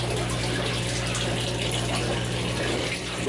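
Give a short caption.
Water trickling steadily through an aquaponics system, over a low steady hum.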